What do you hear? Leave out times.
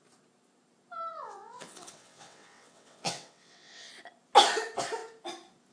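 A person coughing.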